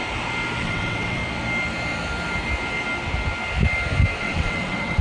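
Corded electric leaf blower running steadily, a high whine over a rushing hiss of air. A few short low thumps come about four seconds in.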